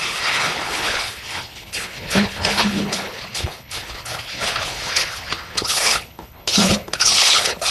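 Hand trowel scraping and smoothing wet concrete on freshly poured stair steps, in repeated irregular rasping strokes.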